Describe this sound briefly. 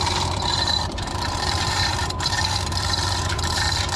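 Heavy machinery engine running steadily with a low hum, under a broad rushing noise, with occasional short metallic clicks and rattles.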